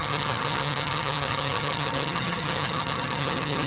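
Mini electric sewing machine's small motor running steadily, winding thread onto the bobbin.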